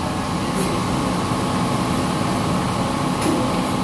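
Steady machine hum of workshop equipment, with two faint clicks, one about a second in and one about three and a half seconds in.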